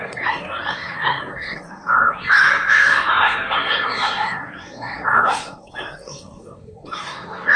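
Crows cawing, several calls, the loudest run a little after two seconds in.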